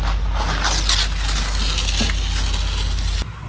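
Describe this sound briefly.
Hand work on the wooden door frame of a barrel sauna with a caulking gun: scattered light clicks and taps over a steady low hum.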